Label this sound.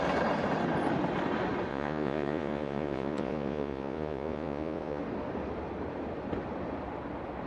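train horn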